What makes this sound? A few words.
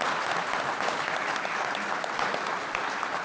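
applause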